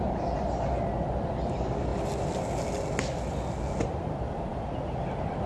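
Steady low background noise of the open air, with two sharp clicks about a second apart near the middle.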